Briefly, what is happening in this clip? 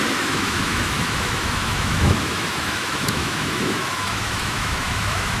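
Steady wash of surf breaking on a sandy beach, with wind rumbling on the microphone.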